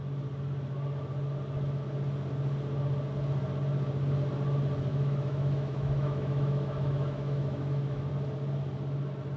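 Steady low drone of a boat's engine heard across the water, holding one constant pitch with no change in speed.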